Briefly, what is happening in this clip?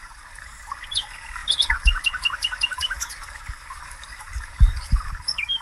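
Birds chirping and trilling over a steady hiss, like an outdoor birdsong ambience.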